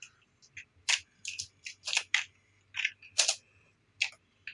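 Computer keyboard keys clicking in short, irregular bursts of typing.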